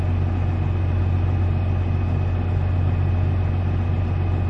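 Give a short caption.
Semi truck's diesel engine running, heard inside the cab as a low drone whose pitch shifts a few times, with a voice over it in places.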